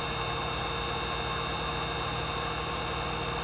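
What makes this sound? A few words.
lathe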